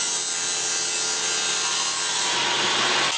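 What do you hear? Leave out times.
Loud, steady hissing and grinding noise of steel being worked on steel frames.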